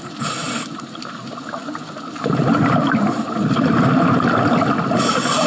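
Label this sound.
scuba bubbles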